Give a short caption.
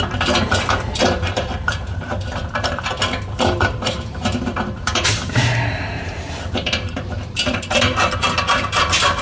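Small metal clinks and scrapes as a stainless steel exhaust cutout is turned and seated by hand on its flange.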